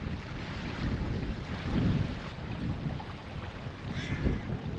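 Wind buffeting the microphone in uneven gusts over the steady rush of a stream, with a short high chirp about four seconds in.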